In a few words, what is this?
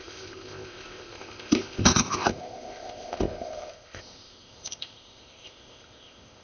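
kettle pouring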